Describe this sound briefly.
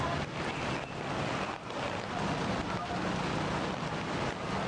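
Steady rush of muddy floodwater with wind noise on the microphone.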